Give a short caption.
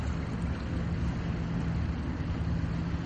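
Steady low drone of a boat engine over the noise of wind and choppy water.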